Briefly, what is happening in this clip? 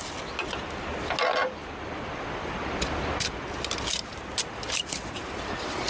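A hand blade working green bamboo poles.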